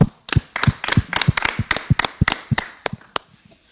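A small group clapping their hands: a quick, uneven run of claps that stops about three and a half seconds in.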